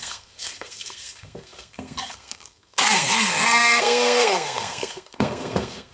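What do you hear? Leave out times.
Close-up kitchen prep sounds. A spoon clinks in a glass jug.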